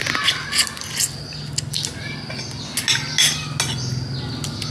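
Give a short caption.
Eating sounds: spoons clinking on ceramic plates and cooked crayfish shells cracking as they are broken open by hand.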